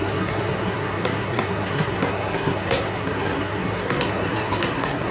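Rubber-soled sneakers stepping and shifting on a glazed ceramic tile floor: scattered light taps and scuffs, the sharpest about two and a half seconds in, over a steady low hum.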